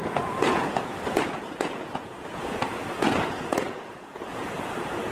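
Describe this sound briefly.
Aerial fireworks display.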